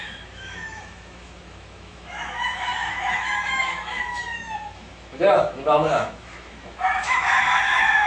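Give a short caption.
Gamecocks crowing repeatedly, about four long crows.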